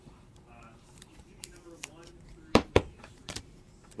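Trading cards being handled and sorted by hand: a few sharp clicks of card stock, the two loudest close together about three seconds in.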